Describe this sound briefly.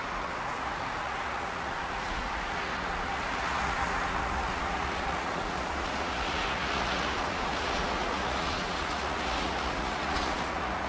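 Boeing 777 jet engines giving a steady, loud rumble.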